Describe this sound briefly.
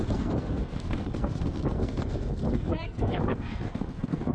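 Wind buffeting the microphone of a helmet camera on a galloping horse, with the thud of its hooves on turf.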